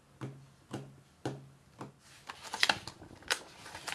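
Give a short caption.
Clear plastic clamshell sushi box being handled and prised open.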